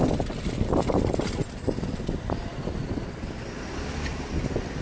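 Railway level-crossing barrier boom swinging up to open: its drive and hanging mesh skirt give a run of clunks and rattles in the first couple of seconds, then settle into a steady low rumble.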